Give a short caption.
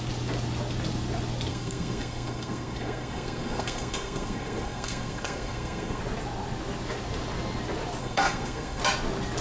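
Tuna patties frying in butter in a nonstick skillet, a steady low sizzle over a constant hum.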